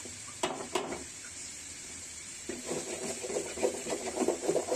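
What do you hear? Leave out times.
Metal spatula scraping and stirring chicken and potato curry in a metal pan.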